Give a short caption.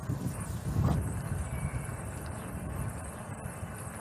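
Riding noise from a bicycle on city asphalt: rumble from the tyres and wind on the microphone.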